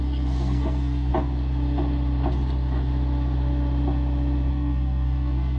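Liebherr 900 wheeled excavator's diesel engine running steadily with a steady whine over it, while the bucket digs and scrapes through earth and stones, giving a few short sharp knocks. The loudest knock comes about one and a half seconds in.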